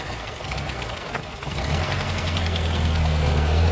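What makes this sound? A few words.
engine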